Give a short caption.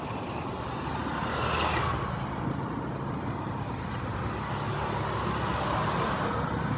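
Road traffic: cars, trucks and motorcycles driving past, a steady rumble of engines and tyres that swells and fades as vehicles go by.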